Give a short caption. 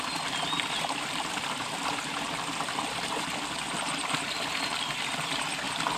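Rushing mountain stream: water pouring over rocks in a steady wash of noise.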